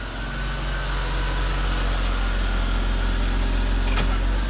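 A 1998 BMW E39 528i Touring's straight-six engine running steadily as the car pulls up and stops, with a brief sharp sound about four seconds in.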